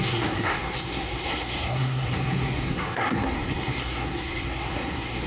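Water swirling and splashing in a pedicure spa foot bath, with a low hum that comes and goes and a single sharp knock about two and a half seconds in.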